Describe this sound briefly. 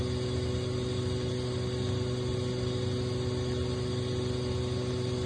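Kaeser DSD 201 oil-injected rotary screw air compressor running steadily at working pressure and temperature: a loud, constant machine hum with a steady drone and no change in pitch.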